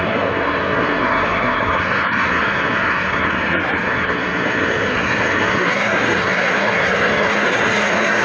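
Twin-engine turboprop plane's engines and propellers running at high power as it rolls along the runway toward the listener, growing slightly louder, with a thin high whine joining about halfway through.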